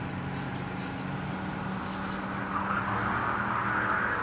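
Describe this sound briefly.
A motorcycle engine running and revving as the bike pulls away.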